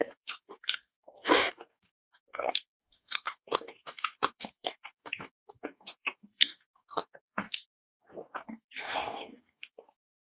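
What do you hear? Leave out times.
Close-miked eating of spicy black bean ramen noodles: many quick wet chews and crunches, with a few longer slurps of noodles.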